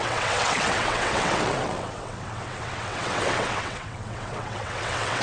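Rushing wind and sea noise, swelling and easing every couple of seconds over a faint steady low hum, cutting off abruptly near the end.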